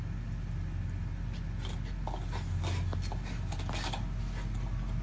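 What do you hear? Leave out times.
A dog playing with a plastic GoBone toy on carpet.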